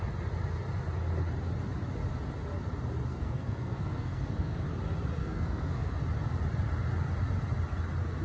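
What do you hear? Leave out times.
Komatsu D31P crawler bulldozer's diesel engine running steadily with a low drone.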